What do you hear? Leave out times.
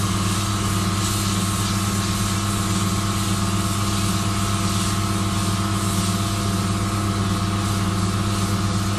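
Air spray gun hissing steadily as paint is sprayed.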